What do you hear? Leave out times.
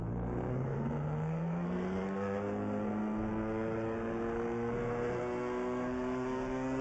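The Ferrari F430 GT's V8, heard loud from inside the cabin at racing speed.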